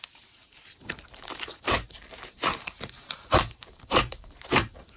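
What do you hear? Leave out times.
Hands squeezing, stretching and folding a large mass of thick, glossy slime, making dense, irregular sharp pops and crackles.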